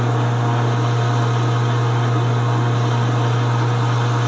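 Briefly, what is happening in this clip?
Metal lathe running with a Triumph Tiger Cub cylinder head spinning in its four-jaw chuck while a boring bar works inside the exhaust port.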